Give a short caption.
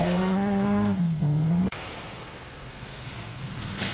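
Rally cars on a gravel stage, one after another, their engines revving hard, the pitch climbing and dropping through the gears.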